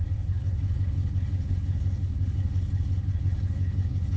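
1971 Chevrolet C10 pickup's engine, stock apart from an aluminum intake and headers, idling steadily while still warming up after a cold start.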